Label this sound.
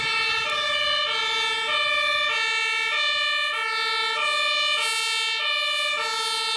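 siren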